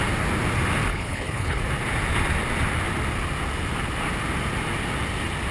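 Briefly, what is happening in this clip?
Wind buffeting the microphone of a camera on a moving bicycle.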